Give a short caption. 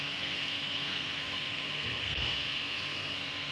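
Shredded cabbage, carrot and capsicum frying in a large aluminium pot with a steady sizzle.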